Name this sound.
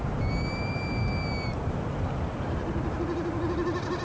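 bird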